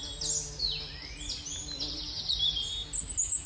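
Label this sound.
bird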